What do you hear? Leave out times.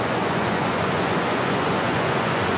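Steady rush of a river's flowing water, an even hiss-like noise that does not change.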